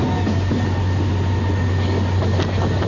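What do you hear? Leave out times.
Passenger train running at speed, heard from its open doorway: continuous rumble of wheels on rail mixed with rushing air.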